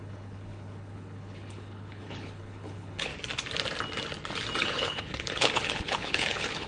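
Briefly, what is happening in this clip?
A low steady hum.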